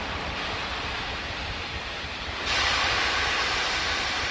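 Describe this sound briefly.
Hiss of gas venting from a Falcon 9 rocket on the launch pad.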